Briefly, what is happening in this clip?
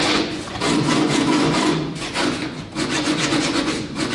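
Pen nib scratching across heavy paper in runs of quick, short strokes with brief pauses, as a drawing is sketched.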